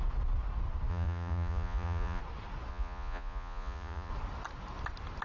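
Wind buffeting an outdoor microphone: a loud, uneven low rumble with a steady hiss, and a few faint clicks in the last couple of seconds.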